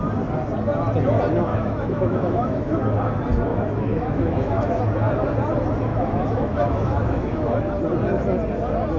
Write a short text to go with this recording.
the city, the country & me: may 29, 2011